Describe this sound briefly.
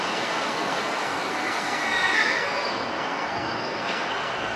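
Train running on the tracks, its wheels squealing.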